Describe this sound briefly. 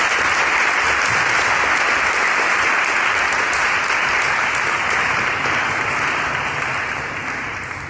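Audience applauding.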